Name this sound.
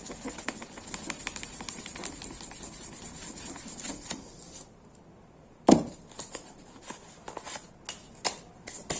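sandpaper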